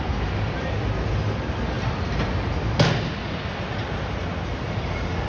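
Steady background din of a large indoor hall, with a single sharp clack about two and a half seconds in.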